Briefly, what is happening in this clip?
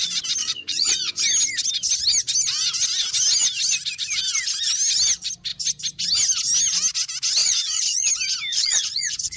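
A crowd of olive-backed sunbirds calling all at once: dense, overlapping high chirps and quick rising-and-falling whistles, a sunbird lure call.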